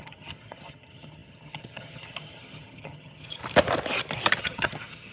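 Scraping and knocking as a cardboard pizza box is handled close to the microphone, with a busy cluster of knocks about three and a half seconds in, over a steady low hum.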